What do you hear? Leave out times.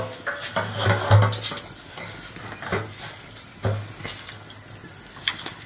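A large aluminium can is tipped on its side and rice is shaken out of it into a small metal pot: a string of irregular metallic clanks and knocks, with the rice rattling into the pot between them.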